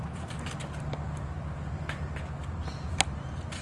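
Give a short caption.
A Dalmatian's claws clicking and tapping on a foam mat and patio floor as she moves and lies down with a toy.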